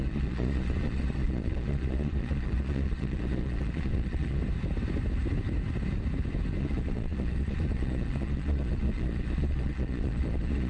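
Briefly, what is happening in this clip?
Liquid boiling hard in a glass-lidded pan of shrimp: a loud, steady bubbling.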